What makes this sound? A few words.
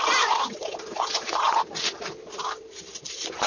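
toothbrush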